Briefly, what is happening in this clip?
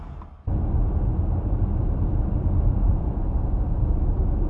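Steady low rumble of a moving car's engine and tyres heard from inside the cabin.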